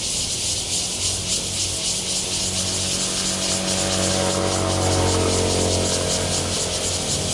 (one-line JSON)
{"title": "Longsheng Rd., Guanshan Township - Cicadas sound", "date": "2014-09-07 10:53:00", "description": "Cicadas sound, Traffic Sound, Very hot weather\nZoom H2n MS+ XY", "latitude": "23.04", "longitude": "121.17", "altitude": "215", "timezone": "Asia/Taipei"}